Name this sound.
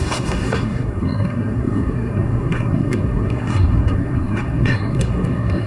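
water tap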